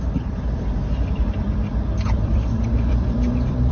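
Chewing juicy watermelon, with a few short wet mouth clicks, the clearest about halfway through, over a steady low hum inside a car.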